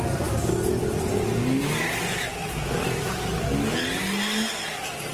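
A car engine revving twice in rising sweeps over a steady low engine rumble.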